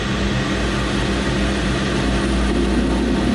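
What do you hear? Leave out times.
AL960B metal lathe running with the chuck spinning a metal shaft, a steady motor and gearbox hum. Two stretches of rougher, louder noise as the tool cuts.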